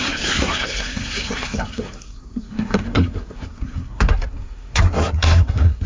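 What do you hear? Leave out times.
Fabric rustling and household items handled during dressing and washing up, with scattered knocks and thumps.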